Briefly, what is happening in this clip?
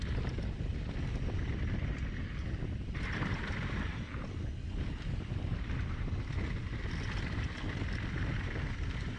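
Wind rushing over the microphone of a rider-carried camera during a fast mountain-bike descent on a dirt trail: a steady low rush.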